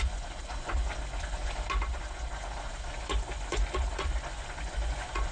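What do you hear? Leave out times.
Pot of beef seaweed soup bubbling on the burner with a steady low rumble.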